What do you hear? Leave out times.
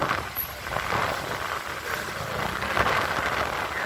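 Rushing noise of a vehicle driving along a road, heard from on board, swelling and easing as it goes.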